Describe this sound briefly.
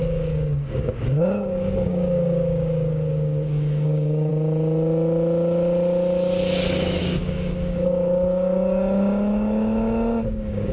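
2004 VW R32's 3.2-litre VR6 heard through a BlueFlame non-resonated cat-back exhaust while driving.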